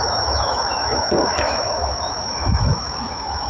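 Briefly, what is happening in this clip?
A steady, high-pitched insect drone over faint outdoor ambience, with a few soft thumps.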